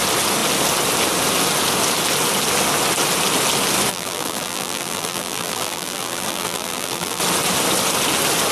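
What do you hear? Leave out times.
Steady rainfall: an even hiss of falling rain, unchanging throughout.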